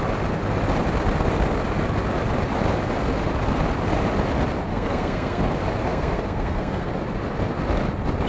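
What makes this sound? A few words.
motorcycle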